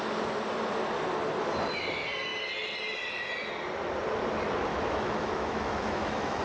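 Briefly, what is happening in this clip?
R32 subway train departing the station, a loud steady rumble of steel wheels on rail.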